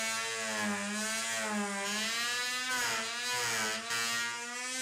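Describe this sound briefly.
Fein MultiMaster oscillating multi-tool plunge-cutting through a wooden door jamb with a very dull blade: a loud buzzing drone whose pitch wavers and dips repeatedly under load.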